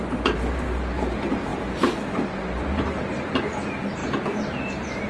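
Bench drill table being cranked up its column: light irregular clicks and ticks from the crank and rack. Short high chirps, each dropping slightly in pitch and coming about every half second, join in during the last couple of seconds.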